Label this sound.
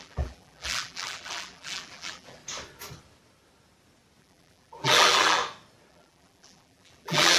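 breathing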